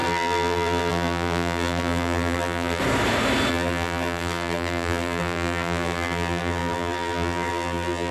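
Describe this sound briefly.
VIA Rail EMD F40PH-2 diesel locomotive approaching and passing.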